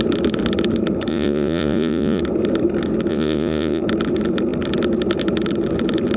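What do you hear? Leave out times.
Road bike rolling uphill on rough asphalt, picked up by a bike-mounted camera. The tyres on the coarse surface give a steady, even rumble, with a fine, continuous rattle running through it.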